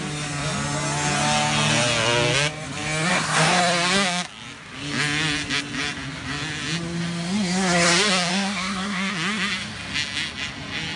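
Small youth motocross bikes revving as they ride past and away along a dirt track, their engine pitch rising and falling with the throttle. The sound dips briefly about four seconds in, then another bike's engine picks up.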